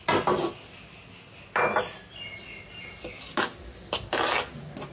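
A glass bowl and a metal spoon clinking against a mixing bowl while water is stirred into flour: about six sharp clinks, one followed by a brief ringing tone.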